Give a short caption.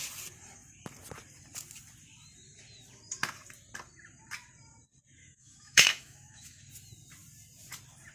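Large plastic toy building blocks being handled, clacking against each other and the concrete floor in scattered knocks.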